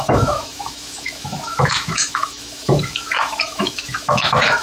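Plastic spatula stirring a thick, creamy sauce in a stainless steel pot: wet squelching with small knocks against the pot, in short irregular bursts.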